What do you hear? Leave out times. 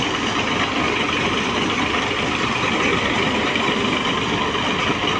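Tubewell boring rig's engine running steadily, with muddy drilling water gushing from the rig's discharge pipe and splashing into a pit.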